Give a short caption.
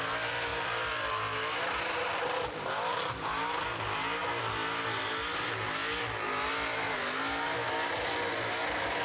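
Burnout car's engine held at high revs, its pitch rising and falling as the throttle is worked, over the hiss and squeal of spinning tyres.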